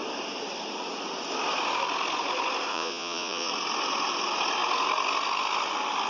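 Zetor 7211 tractor's four-cylinder diesel engine running steadily at low speed.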